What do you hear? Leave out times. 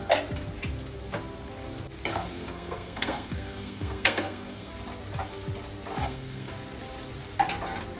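Chopped onions sizzling in hot oil in a nonstick kadai while a steel ladle stirs them, with repeated sharp clinks of the ladle against the pan.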